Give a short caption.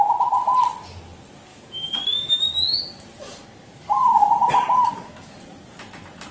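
Zebra dove singing.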